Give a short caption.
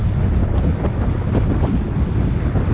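Wind buffeting the microphone of a bicycle-mounted camera during a fast downhill ride: a loud, steady, low rumbling rush with no breaks.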